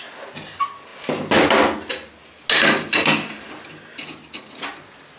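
A wooden folding rule being opened out and laid on a board: two short bursts of wooden clatter, about one and a half seconds in and again near three seconds, then a few lighter knocks.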